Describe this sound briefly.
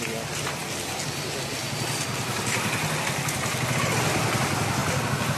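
Background voices over street traffic noise.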